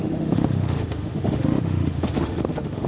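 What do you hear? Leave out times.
DTM 150 dirt bike engine running under way on a bumpy dirt trail, with frequent short knocks and rattles throughout.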